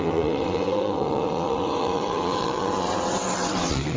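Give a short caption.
Drag cars at full throttle approaching the finish line in a heads-up run. The engine note climbs.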